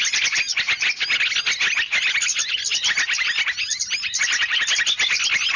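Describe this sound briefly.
Yellow-vented bulbuls (terucukan) calling in a dense, unbroken chatter of many overlapping bubbly notes.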